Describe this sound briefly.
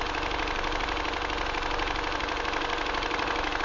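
Film-laboratory machinery running with a steady mechanical whirr, a fine rapid flutter and a few steady hum tones.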